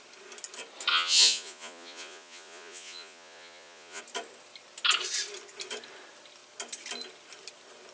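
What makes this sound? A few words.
camera shutter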